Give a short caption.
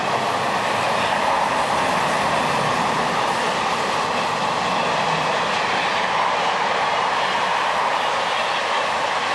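Freight train of car-carrier wagons hauled by SNCF CC 6500 electric locomotives running past close by.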